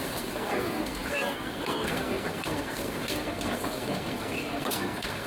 Berlin, Friedrichstr., bookstore - christmas bookstore
a year later...